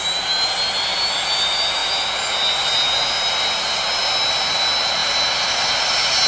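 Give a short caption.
Pratt & Whitney PT6A-65R turboprop engine of a Shorts 360 starting from rest.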